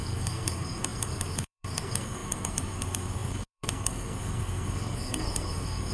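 Computer mouse scroll-wheel ticks, a few sharp irregular clicks, over a steady background hiss and low hum with a faint, rapid high chirping. The sound cuts out completely for a moment three times.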